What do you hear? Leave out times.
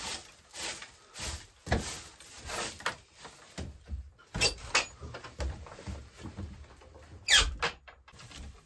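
Rustling, knocking and clicking of cloth, wood and objects being handled on a wooden table.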